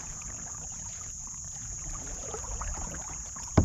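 Kayak paddling on a calm river: faint paddle drips and small splashes over a steady high insect drone. A single sharp knock near the end is the loudest sound.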